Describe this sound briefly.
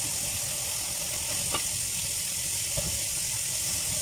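Sliced onions and carrot strips sizzling in hot oil in a frying pan, with a steady hiss that grows slowly louder. A wooden spoon stirs them, clacking and scraping against the pan now and then.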